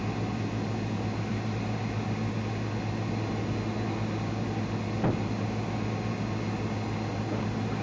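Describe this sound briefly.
Steady, unchanging drone of a tractor-drawn manure boom tank rig running while its boom reaches into a tanker truck.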